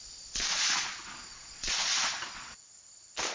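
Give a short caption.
10.5-inch AR pistol fired unsuppressed.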